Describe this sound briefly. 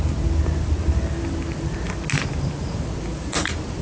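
Sharp plastic clicks as a Galaxy Buds FE earbud's shell is prised open along its seam.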